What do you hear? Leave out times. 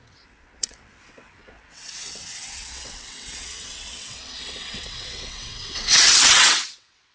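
Fireworks.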